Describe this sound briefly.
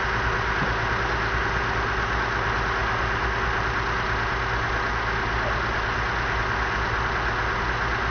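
Heavy equipment engine idling steadily, a low even hum that does not change.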